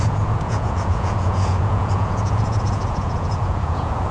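A cat moving through tall grass, making light, irregular rustling ticks that thin out after about three seconds, over a steady low background hum.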